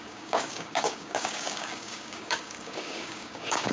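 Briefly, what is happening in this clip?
A metal spoon stirring mashed sweet potato and potato in a stainless steel bowl, making irregular scrapes and clinks against the bowl.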